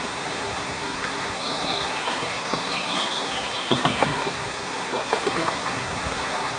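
Steady rush of flowing river water, with a sharp knock about four seconds in from the kayak and paddles being handled.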